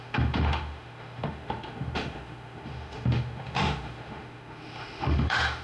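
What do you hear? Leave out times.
Hard plastic knocks and clatter as the black plastic motor cover of a Mallory Delphus TS fan is pried at with a small screwdriver and worked loose. There are several separate bumps.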